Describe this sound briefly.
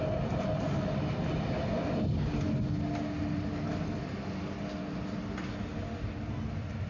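Double-deck passenger train running, heard from inside the carriage: a steady rumble of wheels on track.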